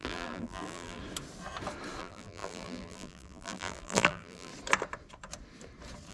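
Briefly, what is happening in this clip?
Hand tools working on a car engine: irregular metal clicks and clinks with scraping and rubbing.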